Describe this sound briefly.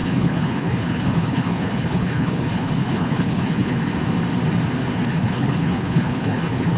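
Pickup truck engine idling steadily, heard from inside the cab.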